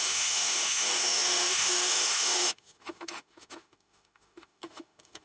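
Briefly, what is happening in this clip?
Erbauer electric jigsaw cutting through chipboard kitchen worktop, its motor and blade running in a series of short cuts that start and stop several times.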